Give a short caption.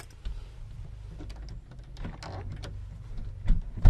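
Rear passenger door's interior handle being worked on a 2003 Toyota Kijang LGX: small clicks and rattles of the handle and latch.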